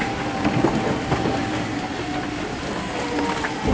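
Interior running noise of an electric commuter train rolling along a station platform as it pulls in, with light clicks from the wheels over rail joints and a faint steady tone. The noise swells briefly near the end.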